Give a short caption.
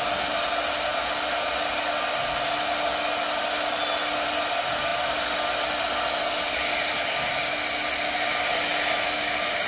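A workshop machine running steadily: an even whirring hiss with a few steady hum tones and no change in pace.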